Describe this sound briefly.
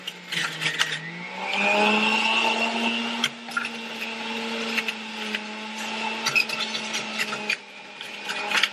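Breville Fountain Duo centrifugal juicer motor running with a steady hum while produce is pushed down the feed chute.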